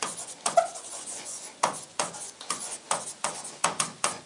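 A pen or stylus writing by hand on the glass face of an interactive display: short scratching and tapping strokes, two or three a second, as words are written out letter by letter.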